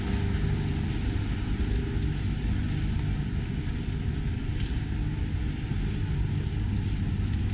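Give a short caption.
Steady city road traffic, with vehicle engines making a constant low hum.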